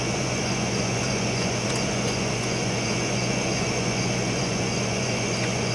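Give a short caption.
A steady chorus of night insects calls without a break, in high-pitched bands, over a low steady hum.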